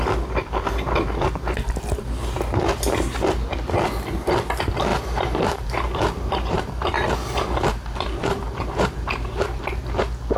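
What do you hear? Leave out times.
Close-up eating sounds: wet chewing and crisp crunching of raw napa cabbage leaf wraps and kimchi.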